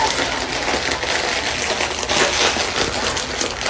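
The crinkle filling inside a large green plush dog toy crinkling as several puppies chew and tug at it: a continuous, irregular crackle.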